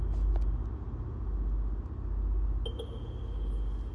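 A loud, steady low rumble, joined by a thin high tone about three seconds in.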